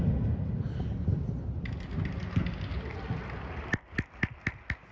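A soccer ball thuds as it is struck on an indoor turf field, followed by the noisy echo of a large hall. Near the end come five short sharp pips in quick succession, about four a second.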